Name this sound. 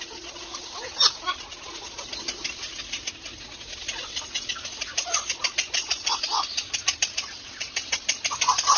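egret chick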